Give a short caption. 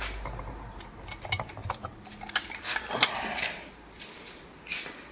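Handling noise: a scatter of light clicks and small metal clinks.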